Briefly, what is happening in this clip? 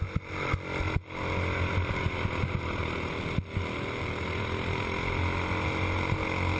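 Racing kart's single-cylinder engine at race speed, its pitch rising and falling as it works through the corners, with the throttle lifted briefly several times. Wind rushes over the onboard microphone throughout.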